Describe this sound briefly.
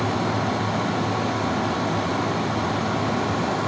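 Classic bathroom hand dryer running steadily: an even rush of blown air over a constant motor hum.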